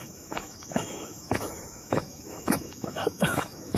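Footsteps walking on a path of stone steps, about two steps a second, each a short tap or scuff of a shoe on stone and grit.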